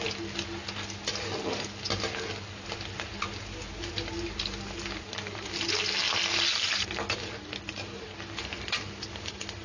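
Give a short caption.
Batter-coated boiled egg pieces deep-frying in hot oil, a steady sizzle full of sharp crackles and spits, with a perforated metal skimmer stirring them in the kadai.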